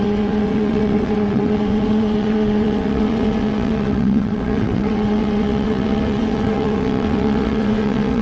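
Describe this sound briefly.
Legends race car engine heard from inside the cockpit at racing speed. Its pitch climbs along the straights and drops as the driver lifts for the turns.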